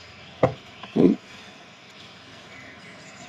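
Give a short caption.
Birds singing in woodland.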